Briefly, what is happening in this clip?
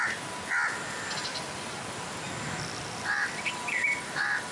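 Birds calling outdoors.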